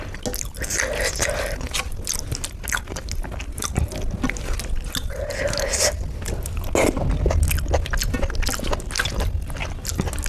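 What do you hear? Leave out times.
Close-up eating sounds: chewing and wet mouth smacks while eating mashed boiled rice with dal and potato by hand, with fingers squishing the rice on a steel plate. Many short sharp clicks.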